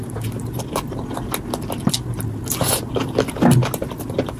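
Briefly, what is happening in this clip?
Close-miked eating sounds of a person eating rice and chicken curry by hand: wet chewing, lip-smacking and squelching of food, with irregular sharp clicks and a few louder smacks.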